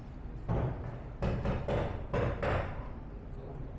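Five sharp knocks in quick succession, a hard object struck against a hard surface, the last four coming closer together.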